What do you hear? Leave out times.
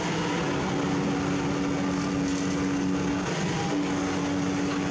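Amphibious backhoe's diesel engine running loud and steady, with a humming tone that cuts out and comes back several times as the boom and arm move.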